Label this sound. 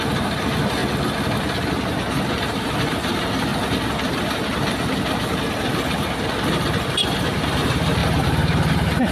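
truck engine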